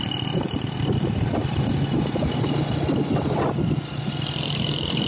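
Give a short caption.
Wind buffeting the microphone on a moving motorbike, over the steady running of a motorbike engine.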